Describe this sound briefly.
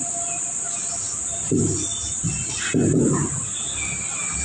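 Marker pen writing on a whiteboard.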